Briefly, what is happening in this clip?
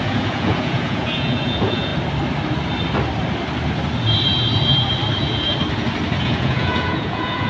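Road traffic: a steady vehicle rumble with horns beeping several times.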